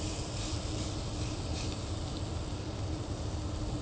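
Oiled beef tenderloin steak sizzling on a hot cast-iron grill pan just after being laid down: a steady hiss.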